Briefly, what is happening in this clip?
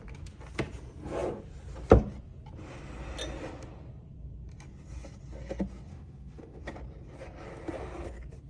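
Cardboard box being handled and opened by gloved hands: cardboard rubbing and scraping, with a few sharp knocks.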